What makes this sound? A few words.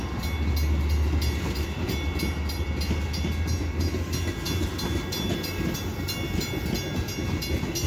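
commuter train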